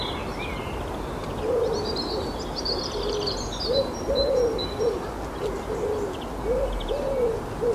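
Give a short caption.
Small songbirds chirping and singing in short high phrases and trills throughout.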